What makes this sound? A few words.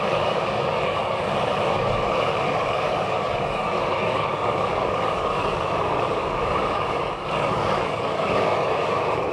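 propane torch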